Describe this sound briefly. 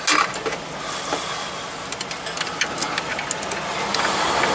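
Scattered metallic clicks and clinks of hand tools and a steel battery hold-down bracket being handled and fitted over a car battery.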